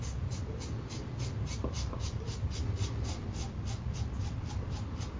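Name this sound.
razor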